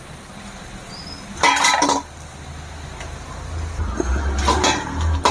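Metal kitchenware clinking and clattering: a wire skimmer knocking against steel cookware as fried litti are tipped into a stainless steel bowl. A quick cluster of knocks comes about one and a half seconds in, then several separate clinks a couple of seconds later.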